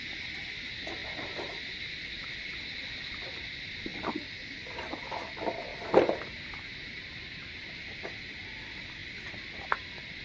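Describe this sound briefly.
Steady hiss of rain on the tent. Scattered knocks and rustles as a foam sleeping mat is handled.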